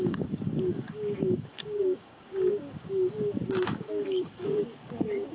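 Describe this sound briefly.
Grey crowned cranes calling.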